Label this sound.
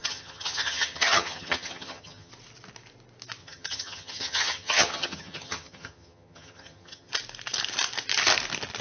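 card pack wrapper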